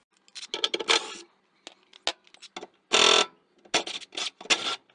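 Irregular clicks, knocks and scrapes of hands and tools on the sheet-metal fuel tank of an old Tecumseh two-stroke engine as the tank is unbolted and taken off, with one louder half-second burst of noise about two and a half seconds in.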